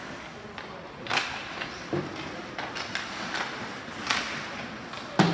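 Ice hockey play: a few sharp knocks and cracks of sticks and puck, four in all, the loudest just after five seconds in.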